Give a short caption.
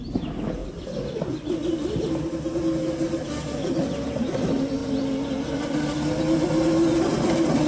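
Electric-converted quad ATV driving on a dirt trail.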